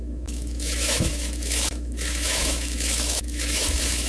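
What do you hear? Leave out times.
Metal spoon clinking and scraping against a glass bowl while stirring a thick chili-paste sauce and scraping it out onto sliced pork.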